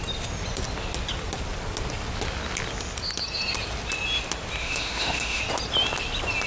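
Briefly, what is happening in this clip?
Scissors snipping through plastic deer netting: a string of sharp, irregular clicks.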